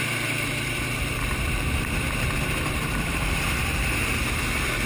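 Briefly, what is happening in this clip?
Gyrocopter engine and propeller running steadily in flight, with wind rushing past the open cockpit.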